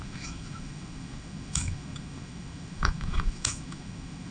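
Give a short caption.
Dissecting scissors snipping through the fur and tissue of a small animal: a handful of sharp, short snips at irregular intervals.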